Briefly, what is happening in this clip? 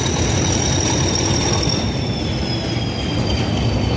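English Electric Class 40 diesel locomotive 40012 'Aureol' running past on a train of coaches: its engine's rumble with the class's high turbocharger whistle on top, a steady whine that rises a little.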